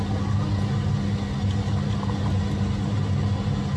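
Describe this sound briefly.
Milky tea being poured from a saucepan through a tea strainer into a mug, over a steady low hum and rumble.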